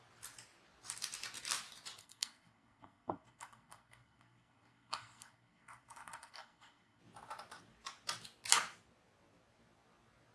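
Scissors cutting a decal sheet: three short runs of quick snipping clicks with paper rustle, the sharpest snip near the end.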